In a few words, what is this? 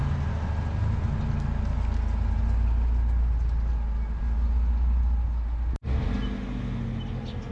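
car engine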